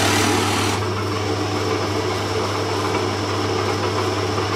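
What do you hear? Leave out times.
Drill press running with a steady hum, its 20 mm bit cutting into a small piece of turned wood.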